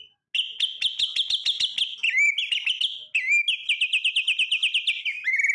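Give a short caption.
White-rumped shama singing.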